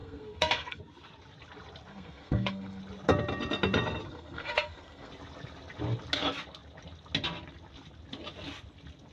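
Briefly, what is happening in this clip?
A spatula knocking and scraping against a large aluminium wok as a simmering tomato-sauce stew of chicken and potatoes is stirred. The knocks come irregularly throughout, over the bubbling of the sauce.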